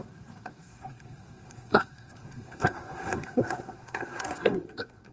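Light clicks and knocks from a trolling motor shaft and its clamped transducer mount being handled and moved to check that it stows, with one sharp click about one and a half seconds in and a cluster of knocks a second later.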